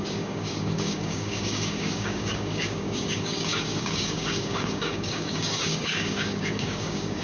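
Labrador puppy panting and snuffling as it paws and noses at a beetle on a tile floor, with one short, sharp loud sound about five and a half seconds in and two smaller ones near the end.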